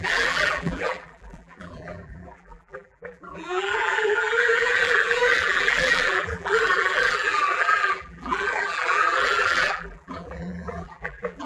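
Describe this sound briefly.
Pigs calling loudly during mating, a boar mounted on a sow.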